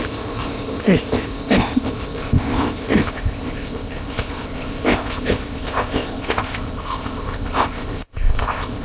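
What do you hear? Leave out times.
Pigs grunting, many short grunts at uneven intervals.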